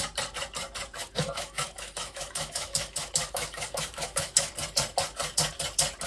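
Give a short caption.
Kitchen items knocking and clicking as they are set down.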